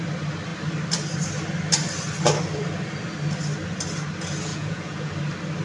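Spatula clinking and scraping against a metal kadai while stirring a thin curry: about six short, sharp clinks, the loudest about one and a half and two seconds in. A steady low hum runs underneath.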